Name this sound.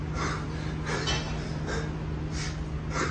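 breathing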